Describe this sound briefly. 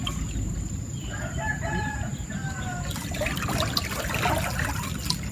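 Rooster crowing and hens clucking.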